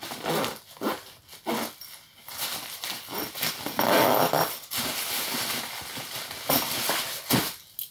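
Rustling and knocking of things being handled inside a packed travel bag, with a louder rustle about four seconds in and a couple of sharp knocks near the end.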